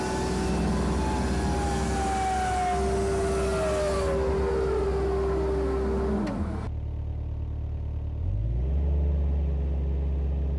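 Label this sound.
wood chipper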